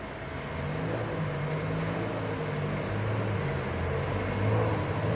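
Commercial laundry machines running: a steady mechanical hum with low motor tones that shift in pitch, growing louder after about a second.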